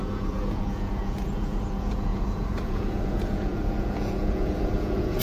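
Mobile crane's diesel engine running steadily as it hoists a tracked excavator off a rail flat wagon, with a short loud hiss near the end.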